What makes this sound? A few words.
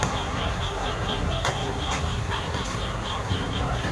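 animal chirping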